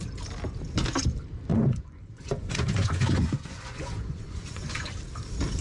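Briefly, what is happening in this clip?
Water splashing and dripping, with irregular wet slaps and knocks, as a cast net just hauled in with fish is handled.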